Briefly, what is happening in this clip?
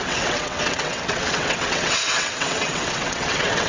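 Large hail falling with heavy rain: a dense, steady clatter of hailstones striking.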